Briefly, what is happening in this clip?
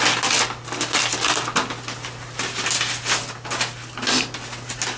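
Sheet of paper rustling and crinkling as it is unfolded and handled, in irregular short rustles.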